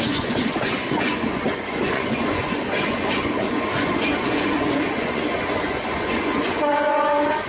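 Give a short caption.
Duronto Express LHB passenger coaches running at speed, heard from an open coach door: a steady rumble of wheels on the track.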